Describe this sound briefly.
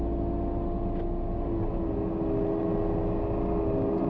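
Kubota KX080-3 excavator's diesel engine running under working load while the bucket digs, heard from inside the cab.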